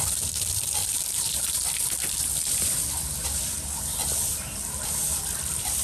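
Water from a garden hose gushing and splashing onto wet concrete, a steady hiss that eases slightly after about two and a half seconds.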